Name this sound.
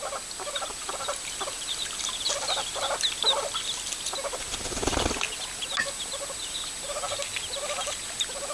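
duck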